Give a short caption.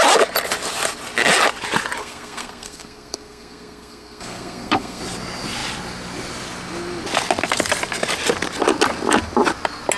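Rustling, clicks and knocks of camping gear being handled and set down in the tent.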